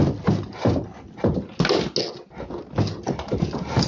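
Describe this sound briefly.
Brushtail possum making a rapid, irregular run of harsh, rasping hisses, the noise of a possum disturbed and cornered in its hiding place.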